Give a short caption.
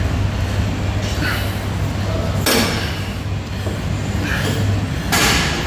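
Metal gym weights clanking.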